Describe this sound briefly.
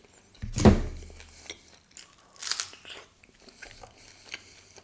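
Close-miked chewing of a mouthful of butter naan with butter chicken: wet, smacking mouth sounds and small crunches.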